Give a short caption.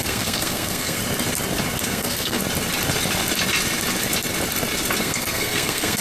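Wood campfire crackling in a fire pit, with scattered sharp pops over a steady low rumble.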